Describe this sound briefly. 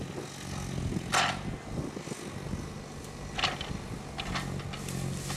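PONSSE Wisent forwarder's diesel engine running steadily, its note swelling at times as the crane works. About a dozen sharp cracks and snaps of branches and brush being gripped and loaded by the grapple are scattered throughout.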